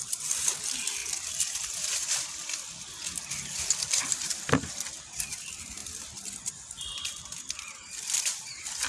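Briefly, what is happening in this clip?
Leaves and vine stems of a bitter gourd plant rustling and crackling as they are pushed aside by hand, with a couple of sharp clicks.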